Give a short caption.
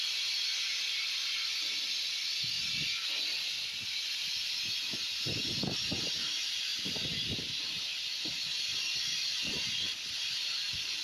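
CNC plasma cutter torch cutting steel plate: the plasma arc gives a loud, steady hiss. Irregular low rumbles come and go underneath.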